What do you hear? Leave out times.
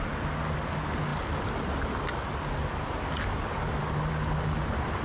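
Creek water running over rocks, a steady rushing hiss.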